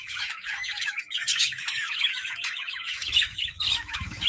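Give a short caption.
A group of budgerigars chattering continuously: fast, busy warbles, chirps and squawks overlapping.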